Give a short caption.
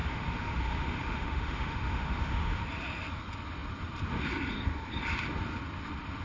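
Airflow buffeting the microphone of an action camera on a paraglider in flight.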